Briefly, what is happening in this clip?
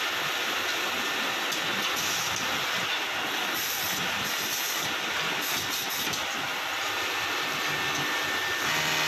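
Steady, loud hissing background noise.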